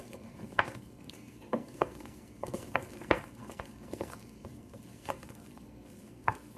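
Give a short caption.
A spoon stirring thick mashed potatoes in a stainless steel pot, knocking and clicking irregularly against the pot's side.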